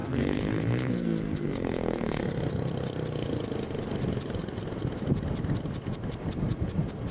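An engine running, its pitch dipping and rising over the first two or three seconds, over a steady fast ticking.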